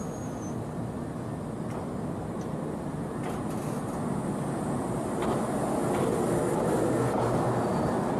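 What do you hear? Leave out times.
Yoro Railway electric train heard from inside the carriage.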